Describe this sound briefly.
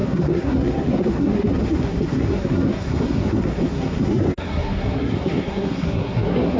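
Wind rumbling on the microphone over the sound of surf breaking on the shore: a loud, continuous, unsteady roar.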